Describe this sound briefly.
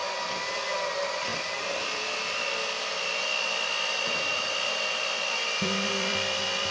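Electric hand mixer running steadily, its beaters creaming butter, sugar and eggs together in a bowl.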